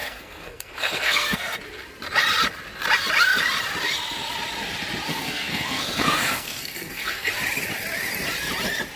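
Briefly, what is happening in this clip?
Radio-controlled crawler truck driving over the trail: its small electric motor and geared drivetrain whine, mixed with a rough, uneven noise.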